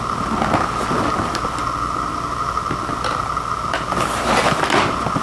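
A cardboard Ritz cracker box handled and turned over in the hands: light scattered taps and scrapes of fingers on the cardboard, with one sharper knock about four and a half seconds in.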